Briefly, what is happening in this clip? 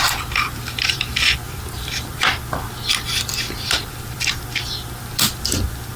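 Small clicks and taps of a MagSafe 1 charger's metal connector being handled at a MacBook and snapping magnetically onto its charging port.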